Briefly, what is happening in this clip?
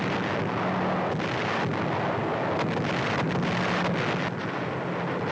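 A bombing-raid soundtrack of repeated explosion blasts over a steady drone of aircraft engines.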